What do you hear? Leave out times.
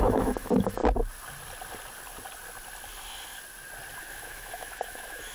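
Scuba regulator exhaust bubbles heard underwater.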